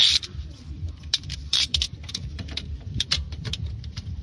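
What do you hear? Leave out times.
Metal wrench clinking and clicking against a front brake caliper and its bolts as they are worked loose, scattered sharp metallic clicks over a steady low background hum.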